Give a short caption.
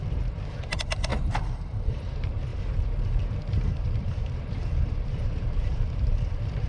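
Wind buffeting the microphone of a camera on a moving bicycle, a steady low rushing, with tyre noise on the pavement underneath.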